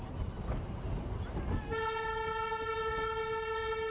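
Narrow-gauge train running with a low rumble, then about two seconds in its horn starts one long, steady blast.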